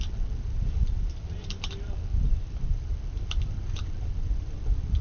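Wind buffeting the microphone, with a few light metallic clicks as .22 LR cartridges are pressed into a rifle magazine.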